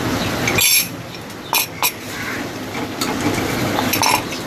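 Cornflour-and-water slurry poured from a glass jug into a kadai of simmering chicken gravy, with a brief loud hiss about half a second in, followed by a few clinks of a steel spatula and the jug against the pan.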